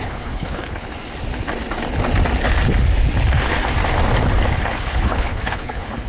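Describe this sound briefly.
Wind buffeting the microphone.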